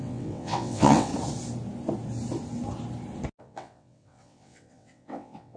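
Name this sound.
electric fan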